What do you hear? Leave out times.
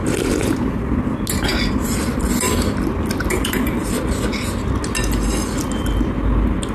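Metal chopsticks and a metal spoon clinking and tapping against a ceramic bowl at irregular intervals, with a few sharper clinks. Quieter chewing of noodles comes between the clinks.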